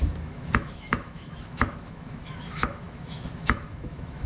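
Kitchen knife slicing kabocha squash on a plastic cutting board: about five sharp knocks of the blade hitting the board, roughly one a second.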